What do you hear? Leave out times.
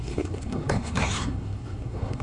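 Hands squishing and kneading sticky fluffy slime of glue, shaving cream and borax in a plastic tub, with scattered faint clicks and taps against the plastic.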